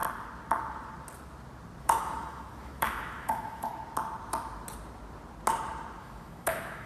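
A table tennis ball bouncing repeatedly on a bat faced with a Spinlord Hai OX long-pimple rubber (no sponge): about a dozen sharp ball-on-rubber pings at an uneven pace, each with a short ringing tone. A few higher bounces are louder and leave longer gaps.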